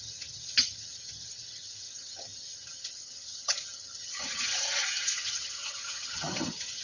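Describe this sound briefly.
Tofu cubes, shallots and garlic sizzling in oil in a nonstick wok, stirred with a silicone spatula that scrapes and knocks against the pan now and then.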